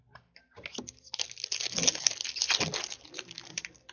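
Plastic-foil wrapper of a retail hockey card pack being torn open and crinkled in the hands. The crinkling starts about a second in and stops shortly before the end.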